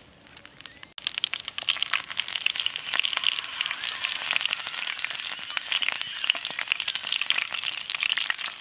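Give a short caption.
Centipedes frying in hot oil in a pan over a wood fire, a dense sizzling and crackling.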